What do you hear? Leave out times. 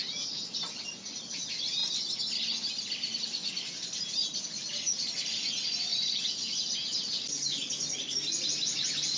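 Many small aviary finches, goldfinches among them, chirping and twittering without a break in a dense chorus of high calls.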